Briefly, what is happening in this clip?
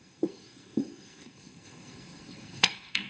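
Snooker balls clicking.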